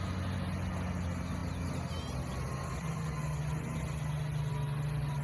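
Large mining haul truck's diesel engine running as the loaded truck drives along, a steady low drone over a dense rumbling noise; the engine note shifts slightly lower about two and a half seconds in.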